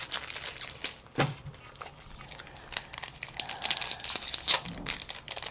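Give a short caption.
Foil booster-pack wrapper crinkling as it is handled and torn open, with cards being shuffled.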